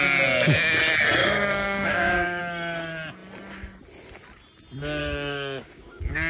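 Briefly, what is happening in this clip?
Sheep bleating: one long, wavering bleat.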